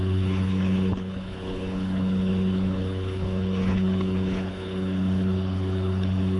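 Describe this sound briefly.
Aircraft engine and propeller drone heard from inside a jump plane's cabin during the climb.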